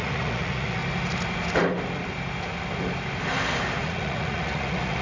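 John Deere farm tractor engine running steadily at low speed as the tractor is eased up and across a tipping balance-beam ramp. There is a brief sharp sound about two seconds in.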